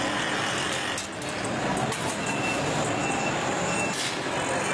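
Loud, steady street traffic noise, a dense rumble with scattered clicks and a few short high tones.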